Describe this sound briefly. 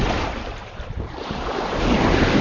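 Bow wash of a sailboat's hull cutting through the sea, water rushing and splashing, with wind buffeting the microphone.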